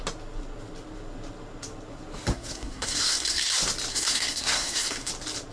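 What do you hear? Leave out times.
Foil trading-card pack wrapper being torn open and crinkled by hand, with the cards inside sliding and clicking against each other.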